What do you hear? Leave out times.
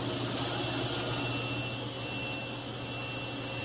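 SawStop Professional Cabinet Saw running steadily with a low hum and a high whine as a hardwood lid is fed on edge over the blade, cutting a rabbet along its edge.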